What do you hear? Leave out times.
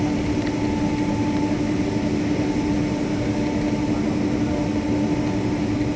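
Steady cabin noise inside a Boeing 767-300 on the ground: idling jet engines and air-conditioning, with a steady low hum.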